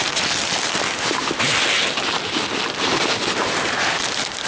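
Thin white bags crinkling and rustling in the hands as they are folded and handled, with wind buffeting the microphone.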